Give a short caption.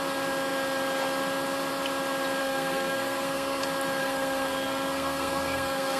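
Steady electric hum of a small egg incubator's fan motor, one low tone with a ladder of higher overtones that never changes.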